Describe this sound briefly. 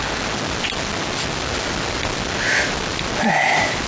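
Small plastic building pieces clicking sharply a few times as fingers try to fit them together.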